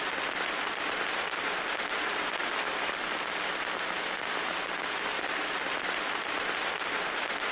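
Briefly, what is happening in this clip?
Old-film surface noise.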